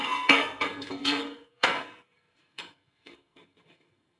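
Stainless steel pot and utensils clattering as they are handled on the stovetop: a run of metallic scraping and clanking with ringing, one sharp clank about two seconds in, then a few light taps.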